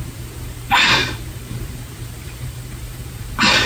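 A person breathing out twice in short, heavy exhalations while stretching, about a second in and again near the end, over a faint low hum.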